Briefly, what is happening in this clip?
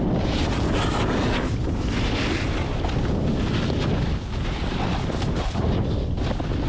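Wind buffeting the action camera's microphone at riding speed, a loud steady rumble, with the hiss and scrape of the snowboard sliding and carving on packed snow swelling and fading with each turn.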